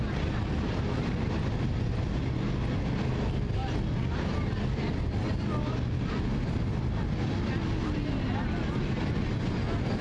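Freight train rolling steadily across a steel truss bridge: a continuous low rumble with no breaks.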